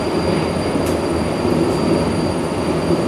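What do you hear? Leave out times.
Berlin U-Bahn F79 train running steadily, heard from inside the car: an even rumble of wheels on rails and running gear, with a thin steady high tone over it.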